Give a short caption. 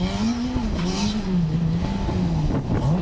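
Ford Fiesta rally car engine revving hard, its pitch climbing and dropping several times as the driver accelerates and lifts through the gears on a loose gravel stage. A few sharp cracks come early on, over the rough noise of tyres on gravel and mud.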